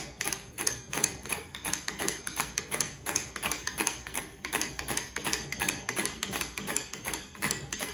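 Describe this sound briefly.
Hand-cranked Pasco mechanical-equivalent-of-heat apparatus turned fast.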